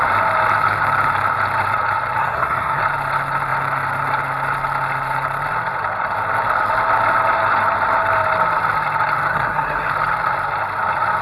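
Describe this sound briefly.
Off-road side-by-side's engine running under way over sand, its revs rising and falling again and again with the throttle.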